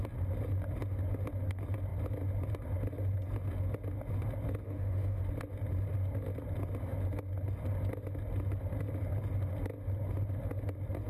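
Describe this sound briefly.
Steady low rumble of road vibration and wind on a seat-post-mounted GoPro Hero 2 while a bicycle rides along asphalt.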